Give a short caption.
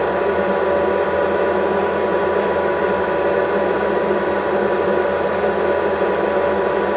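Steady mechanical whir of a film projector running, with a constant hum of fixed high tones and no change throughout.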